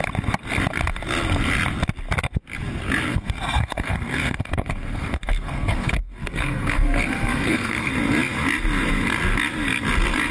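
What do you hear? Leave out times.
A crowd of 450-class motocross bikes idling and revving together at the starting gate, many engines blipping their throttles at once.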